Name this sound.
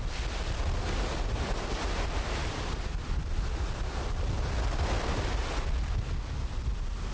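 ocean waves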